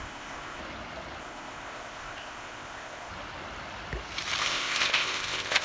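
Steady faint rushing of a creek, with two soft low thumps. About four seconds in, a louder crackling hiss with sharp clicks takes over.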